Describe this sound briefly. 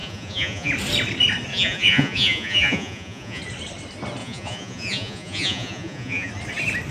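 Small birds chirping, faint.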